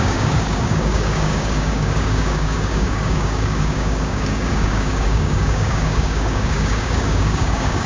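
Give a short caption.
Boat engine running underway with a steady rush of wind and water.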